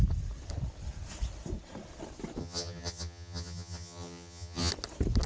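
Wind buffeting the microphone in a low rumble, with sharp clicks and scrapes of hands, boots and gear on rock as a climber scrambles over boulders.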